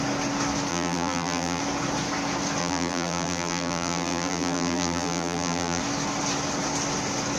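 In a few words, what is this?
filter press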